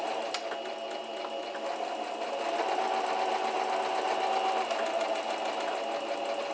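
Singer Brilliance 6180 computerized sewing machine running steadily as it stitches through fabric. The seam runs smooth, the sign that the top thread went through the tension discs correctly.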